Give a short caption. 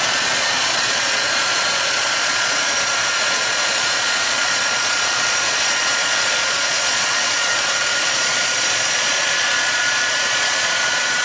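Jet engines of jet-powered drag cars running on the starting line: a loud, steady rush with several high whines that slowly creep upward in pitch.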